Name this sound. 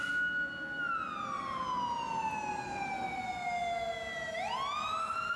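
siren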